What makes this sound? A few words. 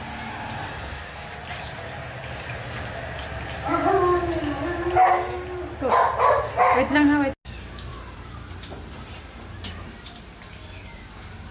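stove igniter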